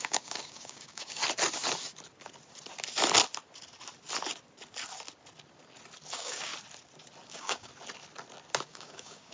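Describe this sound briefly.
Protective foam and paper wrapping being handled and pulled off a new handbag and its leather strap: irregular rustling, crinkling and tearing in bursts.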